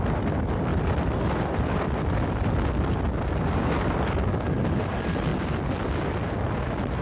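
Wind buffeting the microphone while travelling on the move, over the steady running noise of a vehicle on the road.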